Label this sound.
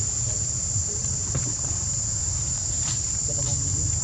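insects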